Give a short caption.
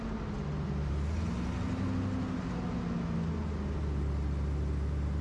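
Ford engine of a Bandit wood chipper starting.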